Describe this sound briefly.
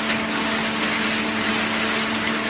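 Fully automatic horizontal hydraulic baling press running: a steady, loud mechanical noise with a constant low hum.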